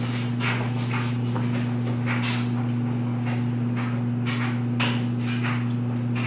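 Cooking at a stove: irregular short scrapes and rustles of a utensil working food in a pan, several a second, over a steady low hum.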